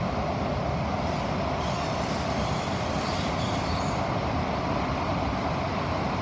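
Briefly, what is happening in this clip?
SMRT CT251 metro train running at speed through a tunnel, heard from inside the carriage as a steady rumble and roar of wheels on rail.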